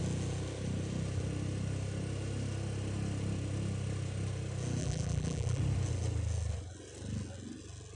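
Motorcycle engine running under way, a steady low drone. It eases off about seven seconds in and picks up again a second or so later.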